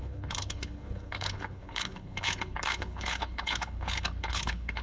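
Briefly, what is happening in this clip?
Ratchet wrench clicking in quick runs of short clicks as a socket on an extension screws in and tightens the engine oil sump plug.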